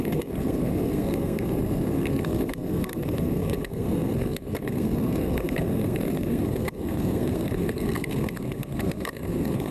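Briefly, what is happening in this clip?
Iceboat runners sliding fast over clear lake ice, heard from on board: a loud, continuous rumble with constant fine chatter.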